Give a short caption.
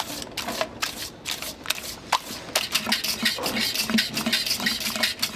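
Wire whisk beating eggs by hand in a large stainless steel bowl for castella sponge batter.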